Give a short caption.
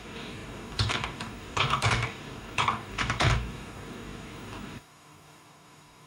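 Keystrokes on a computer keyboard.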